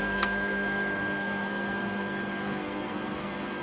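Wanhao Duplicator 10 3D printer's stepper motors whining steadily as the build plate rises during homing, with one short click about half a second in.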